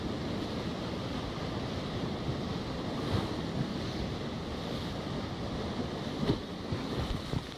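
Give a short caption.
Rough sea surging and breaking against a seawall and rocks: a continuous rush of churning water. Wind buffets the microphone with a low rumble, and there are a few louder gusts or splashes.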